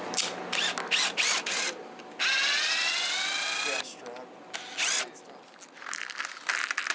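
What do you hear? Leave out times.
Dead-blow hammer striking a wooden board held against the form wall, knocking the form loose from a cured epoxy table top.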